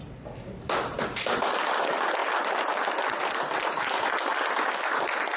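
A small group of people clapping, starting suddenly about a second in and going on steadily.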